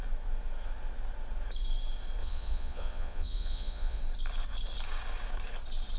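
A basketball is dribbled on a hardwood gym floor. From about one and a half seconds in there are several short high-pitched squeaks, typical of sneakers on the hardwood.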